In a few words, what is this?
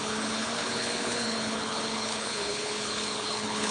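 vacuum cleaner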